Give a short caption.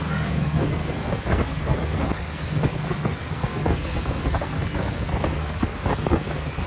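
A motor boat under way.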